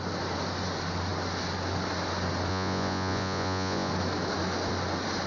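Motorboat under way at steady speed: the engine's constant low drone under the rush of water along the hull, with wind buffeting the microphone.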